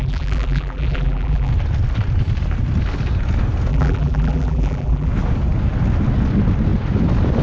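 Wind buffeting the microphone as a mountain e-bike rolls quickly down a dirt forest trail: a steady low rumble with the rattle and crunch of the tyres over the rough ground.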